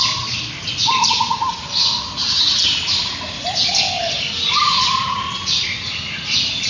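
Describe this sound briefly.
Forest birds singing.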